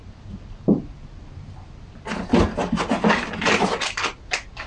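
A single knock about a second in as an item is set down on a table. From about two seconds on, dense, irregular crackling and clattering as hands rummage through the packaging in a cardboard box.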